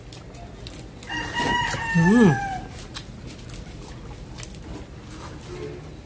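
A rooster crowing once: a single call of about a second and a half, held on one pitch and dropping at the end.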